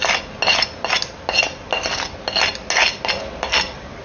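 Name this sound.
spatula on plate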